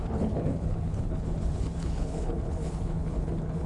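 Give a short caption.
Running sound inside an Odakyu 60000 series MSE Romancecar motor car, which has a Toshiba IGBT-VVVF drive and totally enclosed traction motors. The train runs at a steady speed: a constant rumble of wheels on rail under a steady hum, with a few faint clicks.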